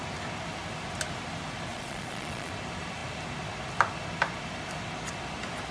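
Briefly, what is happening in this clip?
Cubed chicken frying in a pan with sautéed ginger, garlic and onion while being stirred with a spoon: a steady sizzle, with sharp clicks of the spoon against the pan at irregular intervals.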